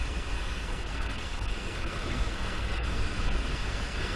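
Wind rumbling on the microphone over the steady running of a Yamaha Zuma 50cc scooter's small engine while riding.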